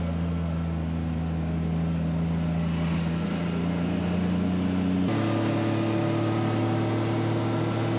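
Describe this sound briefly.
Open side-by-side utility vehicle driving along a road: a steady engine hum with road and wind noise.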